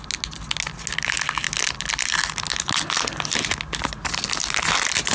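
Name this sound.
foil wrapper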